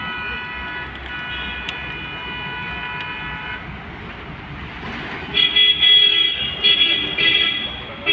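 Vehicle horns sounding in road traffic: one steady horn note held for about four seconds, then louder, broken honks for about three seconds, over a steady traffic rumble.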